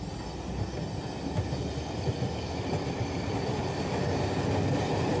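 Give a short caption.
Electric train approaching on the rails.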